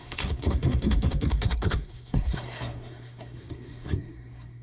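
Hands working weft yarn and warp threads on a small tapestry frame loom: a quick run of light taps and rustles for about a second and a half, then a single sharper click, then only faint handling.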